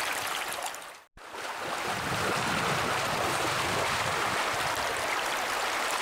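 Steady hiss of a flowing river current around a wading angler, briefly cutting out to silence about a second in.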